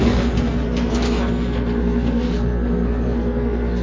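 Steady hum of a running kitchen appliance with several low steady tones, with a few faint light clicks in the first second and a half.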